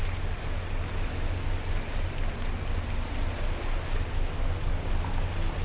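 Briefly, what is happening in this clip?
Low, steady rumble of the 768-foot lake freighter John G. Munson under way as she gains speed through the ship canal. It grows gradually louder as the stern draws near, with a faint steady hum above it.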